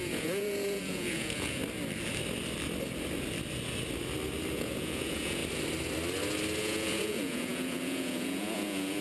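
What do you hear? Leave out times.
Motocross bike engine heard close up from on the bike, revving hard under throttle with its pitch climbing and dropping again and again as it accelerates and shifts along the dirt track.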